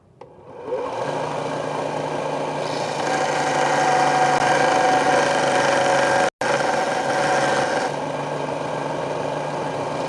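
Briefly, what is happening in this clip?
ALLWIN Grind Force belt sander running with a steady motor hum while a small metal washer is ground against the abrasive belt. The grinding gets louder and harsher in three stretches, each time the piece is pressed harder to the belt.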